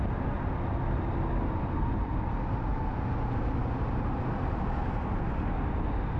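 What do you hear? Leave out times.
Kawasaki Vulcan S 650's parallel-twin engine running at speed under a steady rush of wind and road noise.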